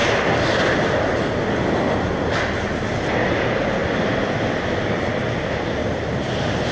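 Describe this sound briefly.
Ice hockey skates scraping and carving on the rink ice, a steady hiss with a few sharp clacks.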